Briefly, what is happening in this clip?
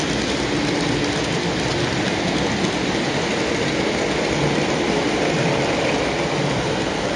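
N gauge model trains running: a steady whir and rattle of small electric locomotive motors and wheels on the track.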